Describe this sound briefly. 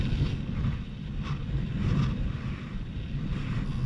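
Wind buffeting the microphone of a gravel bike's rider riding into a headwind, over a steady low rumble of the tyres rolling on a gravel path.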